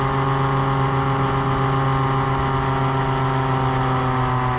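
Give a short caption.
Paramotor trike's engine and propeller running in flight.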